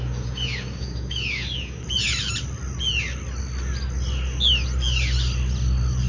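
Birds calling: a repeated whistled note sliding downward, sounding about every half second to a second, with a harsher call about two seconds in, over a low steady hum.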